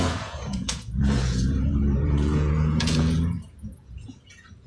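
A man humming a low, steady note, held for over two seconds before it stops, with a few sharp clicks from handling.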